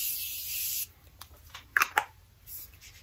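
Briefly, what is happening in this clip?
Morphe setting spray misted onto the face from its pump bottle.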